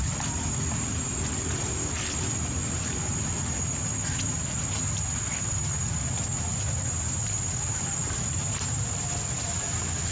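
Insects droning in one steady high tone over a low rumble, with scattered faint ticks and rustles.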